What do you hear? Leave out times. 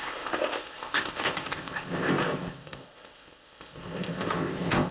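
A fabric handbag being handled and rummaged through.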